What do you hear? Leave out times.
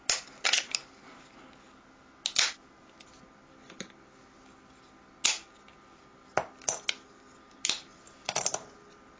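A bar of dark chocolate snapped into pieces by hand, the pieces dropping and clinking into a glass mixing bowl: a long, irregular run of sharp snaps and clicks.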